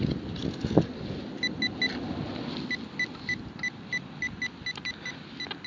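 A metal detector giving short, evenly spaced beeps at one steady pitch, about three a second for a stretch in the middle. Under it, a hand digging tool crunches and scrapes in loose soil, with one heavier thud about half a second in.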